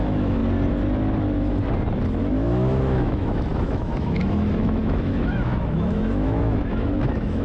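Side-by-side UTV engine revving up and down with the throttle over sandy trail, its pitch rising and falling several times over a steady low rumble.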